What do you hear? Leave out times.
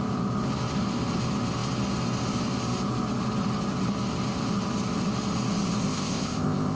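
Micro steam boiler running on low: its burner and blower run steadily while steam jets hiss out of the outlet pipe.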